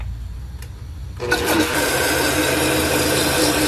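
Countertop blender with a glass jar switched on about one and a half seconds in, then running steadily as it liquefies blood. Before it starts, a faint click or two.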